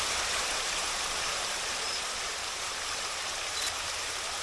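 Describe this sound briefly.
Small stream running steadily, an even rush of water.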